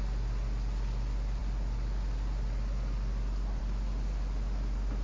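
Fishing boat's engine running with a steady low drone, under an even wash of noise.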